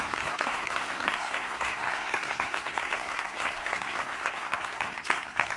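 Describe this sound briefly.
Audience applauding.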